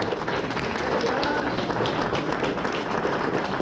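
Audience applauding a named award winner: a steady patter of many hands clapping.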